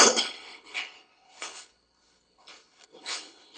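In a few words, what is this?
footsteps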